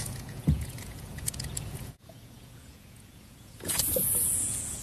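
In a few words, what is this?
fishing reel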